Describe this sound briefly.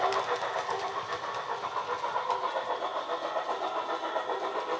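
Model rebuilt Bulleid West Country/Merchant Navy steam locomotive's DCC sound decoder playing steam exhaust beats at a fast, even rate through a speaker in the tender, fading as the train runs away.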